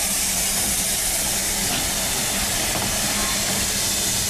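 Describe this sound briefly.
Narrow-gauge steam locomotive Blanche running into the station with its train, growing steadily louder as it draws near.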